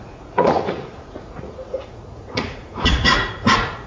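A few knocks and bumps, mostly near the end, as a tall structural insulated panel (SIP) is stood upright and pushed into place against the garage wall framing.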